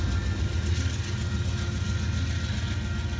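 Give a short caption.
Amtrak Pacific Surfliner train rolling past a grade crossing.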